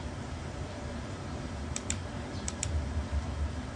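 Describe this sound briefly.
Computer mouse clicking, three pairs of sharp clicks.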